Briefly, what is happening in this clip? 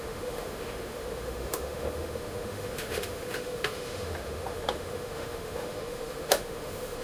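Small clicks and taps of hands handling a circuit board and plugging in its wire connectors on a workbench.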